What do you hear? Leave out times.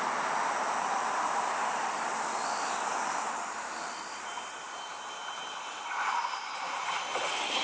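JR West 381 series limited express electric train running past on curving track: wheel and rail noise with short high wheel squeals, heard over several successive passes with abrupt changes between them.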